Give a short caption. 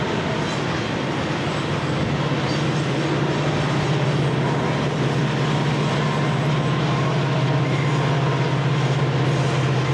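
Loaded coal hopper cars of a freight train rolling past: steady steel wheel-on-rail rumble with irregular clicking over rail joints and light wheel squeal.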